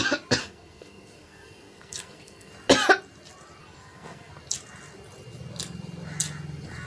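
A person eating rice with a spicy mashed green-banana-peel paste, coughing in short sharp bursts near the start and once loudly about two and a half seconds in, a reaction to the chilli heat the eater calls quite spicy. Quieter mouth sounds follow, with a low hum near the end.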